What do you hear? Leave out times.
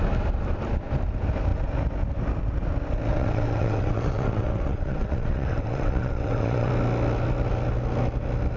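Motorcycle engine running steadily on the move, with a heavy low rumble of wind on the microphone.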